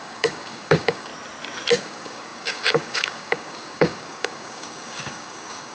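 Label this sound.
clicks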